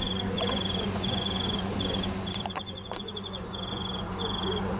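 Cricket chirping: a string of short, rapidly pulsed trills, a little under two a second, over a steady low hum.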